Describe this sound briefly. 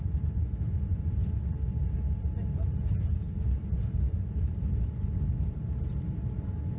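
Cabin noise of a Boeing 787-9 airliner rolling on the ground: a steady, loud low rumble of engines and airframe.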